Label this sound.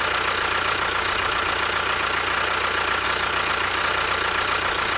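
motor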